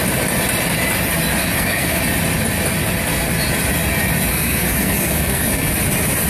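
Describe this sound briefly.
Freight cars of a long CSX manifest train rolling past at close range.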